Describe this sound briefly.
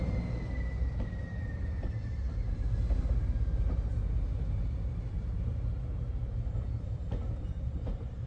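British Rail Class 14 diesel-hydraulic shunter pulling a train of coaches away under power.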